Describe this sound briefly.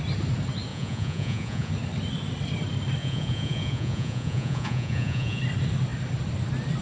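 Outdoor ambience: a steady low rumble with a few short, high chirps scattered through it.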